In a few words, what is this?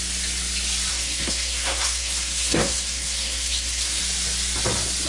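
hiss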